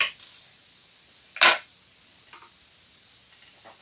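Scissors and small craft pieces handled on a plastic cutting mat: two sharp clicks about a second and a half apart, the second louder, then a few faint light taps.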